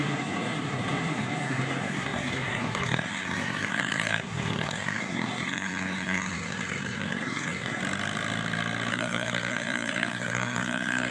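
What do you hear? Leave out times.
Antique Allis-Chalmers farm tractor engine running hard under load while it drags a weight-transfer sled in a tractor pull. Its note climbs slightly.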